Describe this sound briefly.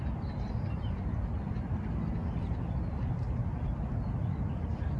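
Steady low background rumble with a few faint bird chirps scattered through it.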